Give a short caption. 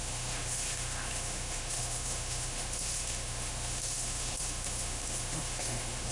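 Water dripping and trickling, as at a sink.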